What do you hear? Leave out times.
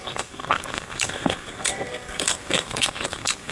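Close-up eating sounds: kimchi and rice soaked in cold barley water being bitten and chewed, with many small crunches and mouth clicks.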